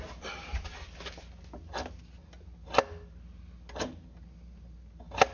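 Pop-up sink drain assembly being worked up and down: a string of sharp clicks and clunks from the pivot rod, clevis strap and stopper moving, roughly one a second, the loudest about two and a half seconds in and near the end. The linkage moves freely, which is taken to mean the pop-up works.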